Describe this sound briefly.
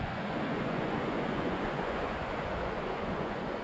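Steady rushing of a rocky mountain stream: an even wash of water noise with no rhythm or tones.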